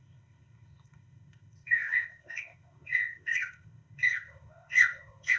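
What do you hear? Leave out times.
Green junglefowl calling.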